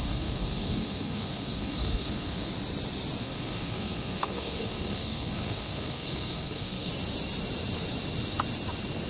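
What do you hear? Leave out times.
A steady chorus of cicadas: a dense, unbroken high hiss that never lets up.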